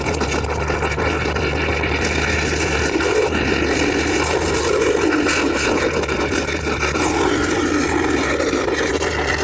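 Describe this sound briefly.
Thermal oxygen lance burning into a solid steel shaft: a steady rushing noise of oxygen jetting through the burning rod and molten steel spattering. A steady low drone runs underneath.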